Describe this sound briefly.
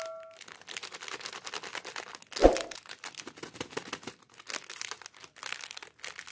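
Plastic wafer wrapper crinkling and tearing as it is worked open by hand, in long spells of dense crackle.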